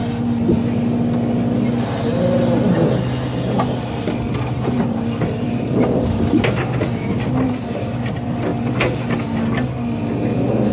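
Peterbilt log truck's diesel engine running at a steady, raised speed to drive the knuckleboom loader's hydraulics, with a hydraulic whine that bends in pitch as the boom moves. A few sharp knocks come as the grapple and logs bump in the rail car.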